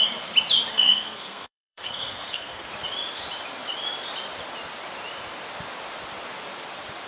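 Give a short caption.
Male narcissus flycatcher singing.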